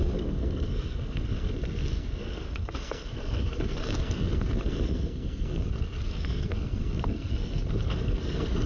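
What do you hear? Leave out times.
Mountain bike riding down a rocky trail: wind buffeting the camera microphone over the rumble of the tyres, with a steady scatter of clicks and rattles from the bike over the bumps.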